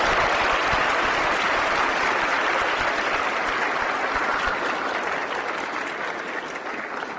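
Audience applauding, the applause slowly dying down.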